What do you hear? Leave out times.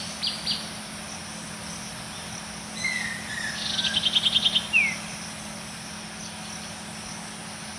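Birds calling in rural greenery: runs of short, sharp high chirps repeated in quick groups of three to six.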